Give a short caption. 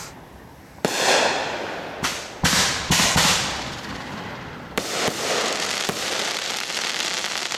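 Aerial fireworks bursting overhead.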